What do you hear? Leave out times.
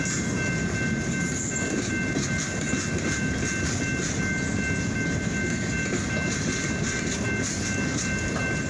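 Freight train of boxcars rolling steadily past: a continuous rumble and rattle of steel wheels on the rails, with a steady high whine running through it.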